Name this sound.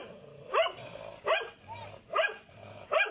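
dog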